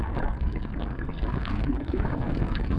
Recording of the river Orne, in a pastoral scenery.
Recorded underwater with a DIY hydrophone.
Walhain, Belgium